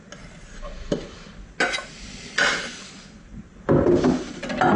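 A few separate knocks and scrapes of a wooden cutting board and knife against a pot and the counter as chopped onion and garlic are tipped into the pot and the board is set aside. The loudest knock comes about two and a half seconds in, with a short cluster of clatters near the end.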